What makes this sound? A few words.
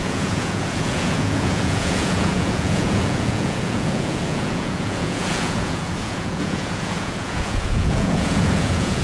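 wind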